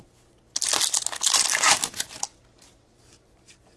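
Crinkling and tearing of a trading-card pack's wrapper for about two seconds, starting under a second in, then a few faint ticks.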